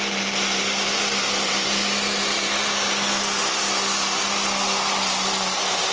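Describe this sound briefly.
Diesel pulling semi-truck's engine running flat out under load.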